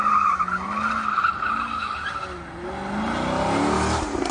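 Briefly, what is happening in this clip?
Chevrolet C6 Corvette's LS2 V8 running as the car drives.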